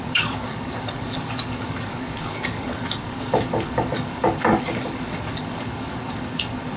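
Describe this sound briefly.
Close-miked eating sounds.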